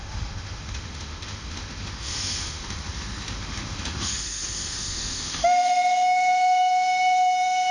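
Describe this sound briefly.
Train whistle sounding two long steady blasts.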